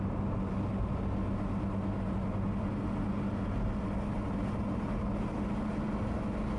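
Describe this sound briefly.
Car travelling along a highway: a steady low engine drone with a constant rush of road and tyre noise.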